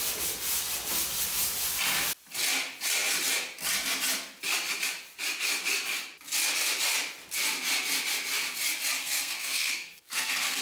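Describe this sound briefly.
Hand sanding of fresh cement render: sandpaper rubbed over the rough render in repeated scraping strokes to smooth its edges.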